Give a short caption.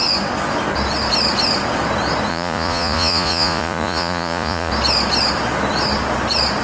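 Small birds chirping.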